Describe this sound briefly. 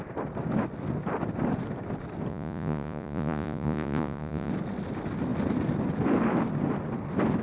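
Wind buffeting the microphone of a moving electric scooter, over a steady rumble of the wheels on the tarmac, with occasional knocks as they hit uneven patches.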